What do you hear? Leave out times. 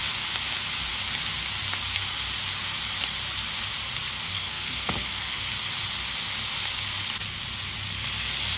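Pork pieces sizzling skin side down in a hot frying pan as the skin sears.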